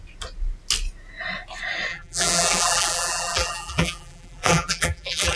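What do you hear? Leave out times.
Small phone parts and tools being handled on a silicone repair mat during a Redmi Note 9 Pro repair: scattered clicks and taps of plastic and metal pieces being picked up and set down, some in short rattling runs.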